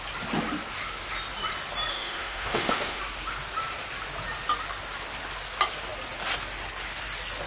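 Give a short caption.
Outdoor rural ambience: birds giving short whistled chirps now and then over a steady high insect drone, with scattered light knocks and taps.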